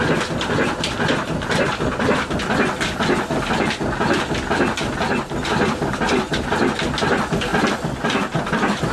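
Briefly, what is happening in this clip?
Old single-cylinder stationary diesel engine ('black engine') running steadily with a regular knocking beat, its big flywheel driving a long flat belt.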